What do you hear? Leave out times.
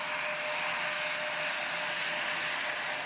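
Jet airliner engines running at taxi power: a steady whine with several pitch lines over a rushing hiss.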